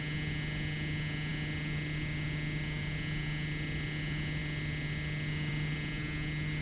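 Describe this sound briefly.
Slow Stick model airplane's electric motor and propeller humming steadily in flight over a constant hiss.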